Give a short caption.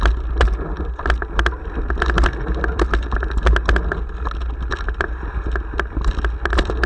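Mountain bike riding fast down a rough dirt trail, recorded on a sports action camera: a steady low wind rumble on the microphone, tyre noise on the dirt, and constant rattling and knocking of the bike and camera mount over bumps.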